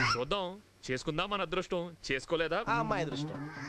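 Speech only: a man talking, with a short pause about a second in.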